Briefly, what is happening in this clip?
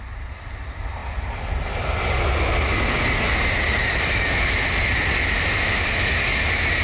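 Tokaido Shinkansen N700-series bullet trains passing at high speed, two in a row.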